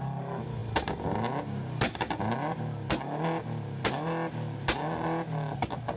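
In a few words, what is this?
car exhaust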